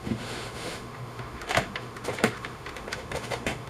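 The Kasuntest ZT102 multimeter's rotary function dial is turned by hand, and its detents click a few times, with two sharper clicks near the middle.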